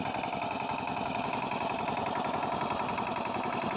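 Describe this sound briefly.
Kamco power tiller's single-cylinder diesel engine running steadily under load with a rapid, even firing beat, its rotary tines churning dry soil.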